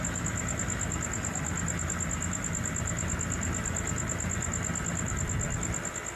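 A steady low rumble that eases off about six seconds in and swells back near the end, with a faint steady high-pitched whine running under it.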